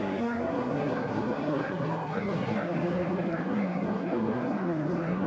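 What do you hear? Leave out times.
BMW E36 and E46 3 Series race cars accelerating past on the straight, engines climbing in pitch through each gear and dropping back at every upshift, one car after another.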